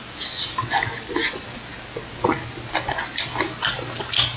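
Close-miked chewing of a pan-fried dumpling: a run of sharp wet mouth clicks and smacks, coming more often and louder in the second half.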